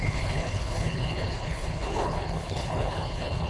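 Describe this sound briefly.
Budapest M4 metro train running through a tunnel, heard from inside at the front: a steady low rumble of wheels on rails.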